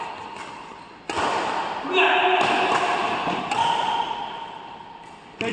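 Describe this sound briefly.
Badminton rally in a large echoing hall: a few sharp racket-on-shuttlecock hits, each ringing on in the hall's reverberation, with players' voices calling out.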